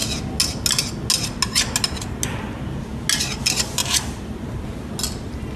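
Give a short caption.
Glass mixing bowl clinking and scraping against the rim of a nonstick frying pan while thick whipped egg batter is poured from it: irregular sharp clicks and taps in clusters.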